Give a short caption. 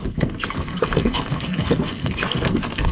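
Water rushing and splashing against the hull of a moving fishing kayak, with scattered knocks and rattles of gear.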